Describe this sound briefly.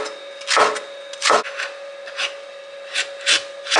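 Kitchen knife chopping carrot and other vegetables on a wooden cutting board.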